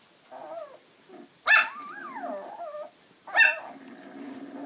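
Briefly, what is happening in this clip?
A litter of 18-day-old Samoyed puppies whimpering and squeaking almost without pause.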